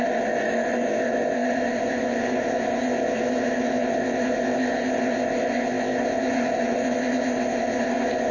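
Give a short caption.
Black+Decker countertop blender motor running steadily at speed, puréeing a jar of soft roasted tomatillos and chiles into salsa.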